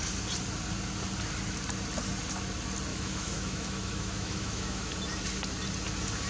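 A steady low drone with a constant hum, overlaid by a few faint clicks.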